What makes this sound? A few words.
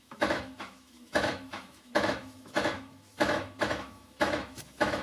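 handbrake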